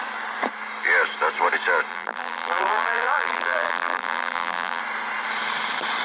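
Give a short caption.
CB radio receiver putting out steady static hiss, with weak, garbled voices of distant stations fading in and out a few times.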